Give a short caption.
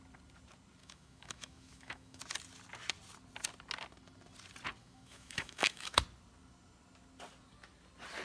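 Pages of an old paper stamp album being flipped by hand, rustling and crackling in quick, irregular flicks.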